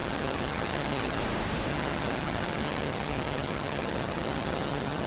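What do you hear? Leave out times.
Ocean surf washing onto a beach: a steady, even rush of breaking and receding waves with no distinct single crash.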